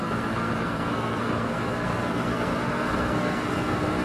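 Bajaj Pulsar NS125 motorcycle's single-cylinder engine running steadily as the bike cruises along the road, heard from the rider's seat with road and wind noise.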